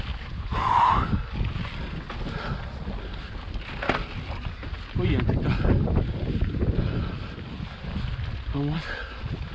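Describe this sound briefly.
Mountain bike ridden over rough sandstone, with wind buffeting the microphone, tyres rumbling on rock, and frequent knocks and rattles from the bike over the bumps.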